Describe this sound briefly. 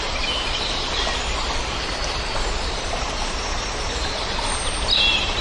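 Hot oil sizzling in a frying pan as dried red chillies and sliced onions fry, a steady hiss with scattered crackles and spatters.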